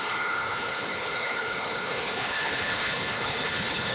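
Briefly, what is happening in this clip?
Corded electric leaf blower switched on.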